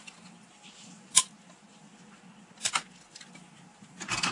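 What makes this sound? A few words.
plastic parts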